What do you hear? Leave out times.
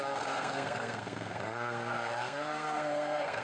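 Ported Yamaha 701 two-stroke twin of a stand-up jet ski, revving up hard and dropping off again over and over as the ski is thrown through turns and flip attempts.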